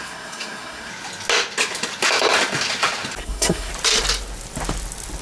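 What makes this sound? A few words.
bottle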